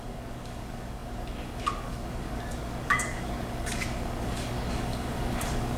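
A few faint clicks and taps of eggshell against a stainless steel mixing bowl as eggs are separated by hand, two of them with a brief ring, over a steady low hum.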